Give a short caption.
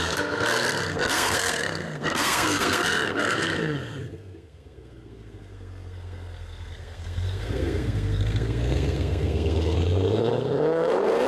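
Mercedes-AMG C63 coupe's 6.2-litre V8 exhaust, first idling.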